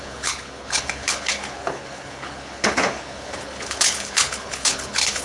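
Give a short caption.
Irregular sharp clicks and knocks of a wooden spoon against a stainless steel pot as thick cornmeal soup is stirred.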